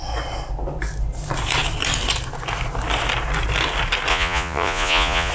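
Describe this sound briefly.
Crinkling and rustling handling noise as a photocopier's waste-toner unit is cleaned by hand.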